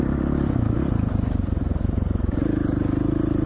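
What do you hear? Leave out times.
KTM 450 dirt bike's single-cylinder four-stroke engine running while being ridden, its revs rising and falling over and over.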